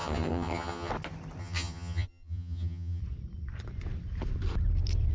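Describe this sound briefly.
Handling noises of gear being taken off a trailer.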